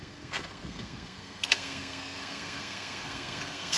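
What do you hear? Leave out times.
Battery-powered caulking gun's electric motor running steadily as it pushes out sealant.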